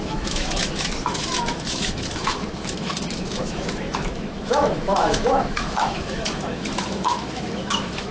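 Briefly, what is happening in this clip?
Pickleball rally: paddles popping against the hard plastic ball.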